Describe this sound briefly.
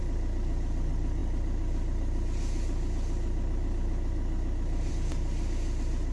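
Steady low rumble inside a car's cabin, the engine idling, with a few faint soft rustles.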